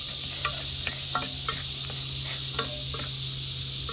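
A metal ladle stirring snails in their shells in a steel pot, with irregular clinks and scrapes of metal and shell. A steady high drone of insects runs underneath.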